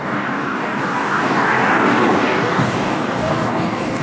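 Steady city street noise: road traffic with indistinct voices mixed in.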